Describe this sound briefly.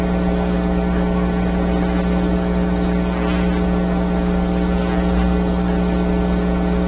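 Steady electrical mains hum and buzz, one unchanging stack of tones that never varies.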